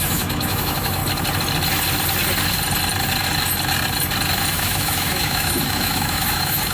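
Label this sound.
machinery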